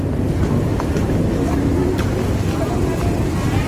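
Open-air street market ambience: indistinct chatter of shoppers and stallholders over a steady street hum, with a few small clicks and knocks.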